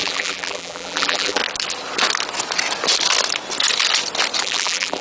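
Footsteps on loose scree: irregular crunching and clattering of broken rock shifting underfoot. It is sparse at first and gets busier from about a second in.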